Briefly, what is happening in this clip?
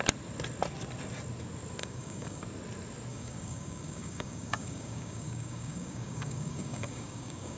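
Steady high-pitched insect buzzing in the woods, with a few sharp little clicks.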